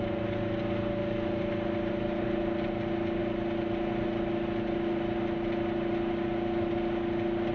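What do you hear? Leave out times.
Car engine droning steadily in the cabin while the car cruises at a constant speed, with road noise underneath.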